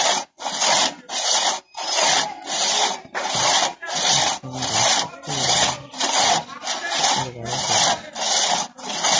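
Hand saw cutting through the base of a standing tree trunk: rasping back-and-forth strokes in a steady rhythm, about two a second.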